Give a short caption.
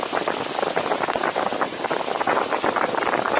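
Steady rush of wind and tyre noise from a car driving along a snow-covered road, heard from a camera mounted outside the moving car, with a dense crackle through it.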